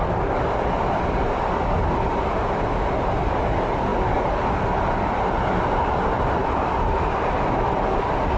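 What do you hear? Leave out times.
Running noise of an MTR East Rail line R-Train electric multiple unit, heard inside the carriage by the doors: a steady rumble with a hum.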